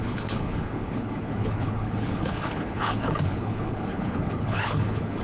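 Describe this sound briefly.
Trading cards being handled: a few short, soft swishes and clicks of cards sliding against one another, over a steady low hum.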